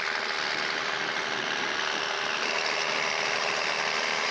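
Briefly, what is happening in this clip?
Massey Ferguson 8480's six-cylinder diesel engine running steadily under load, pulling a six-furrow mounted plough through the soil, heard through a straight-pipe exhaust.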